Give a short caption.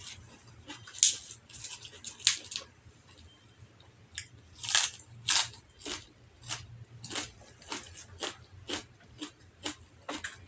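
Close-miked chewing of a mouthful of rice and side dishes eaten by hand.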